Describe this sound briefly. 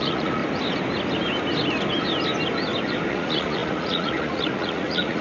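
Small birds chirping repeatedly in short, quick calls over a steady background rush.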